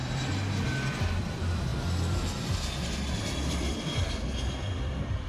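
A small jet flying low on landing approach, its engines giving a steady whine that falls slowly in pitch as it passes.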